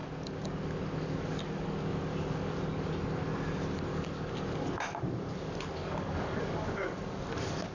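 Steady hum of commercial kitchen equipment, with faint scattered clicks of a small knife cutting through a rabbit saddle on a plastic cutting board.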